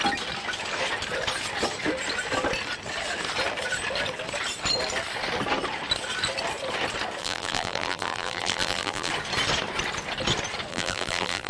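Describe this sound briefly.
Experimental noise / musique concrète track: a dense, continuous clatter of many small clicks, rattles and scrapes, staying at a steady loud level.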